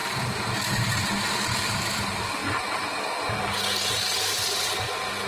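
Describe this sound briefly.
Benchtop drill press running and boring into soft wood, with several short bursts of cutting noise as the bit bites.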